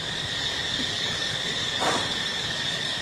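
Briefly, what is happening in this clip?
Steady high-pitched drone of insects.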